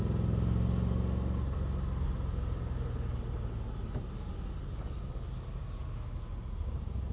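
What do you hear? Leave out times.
Honda X-ADV 750's parallel-twin engine running under way.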